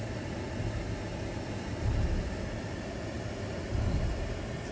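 Steady low road rumble of a car driving along a highway, heard from inside the vehicle, with two brief louder low surges about one and a half and three and a half seconds in.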